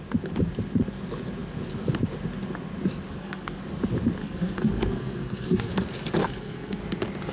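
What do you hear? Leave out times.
Irregular knocks and taps of footsteps climbing the steps of a steel fire tower, over a steady low hum.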